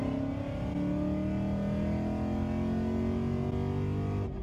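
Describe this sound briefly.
2018 Ford Mustang GT's 5.0 V8 with a ghost cam, catless headers, X-pipe and Roush single-tip exhaust, accelerating hard, heard from inside the cabin.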